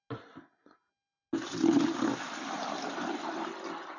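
A drill-driven paint-mixer paddle churning about 4 litres of water in a 5-litre tub. The swirling, churning water starts abruptly about one and a half seconds in and keeps going steadily.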